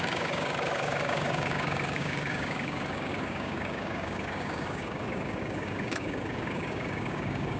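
Toyota 2C diesel engine idling steadily, with a single sharp click about six seconds in.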